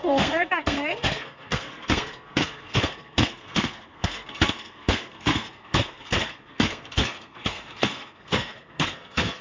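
Masala pounding machine (kandap) with iron pestles pounding spice powder in an iron bowl: a steady, even run of heavy thuds, about three a second. A voice is heard briefly near the start.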